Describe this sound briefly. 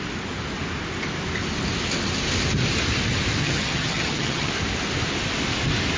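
Thunderstorm: rolls of thunder rumbling under steady rain.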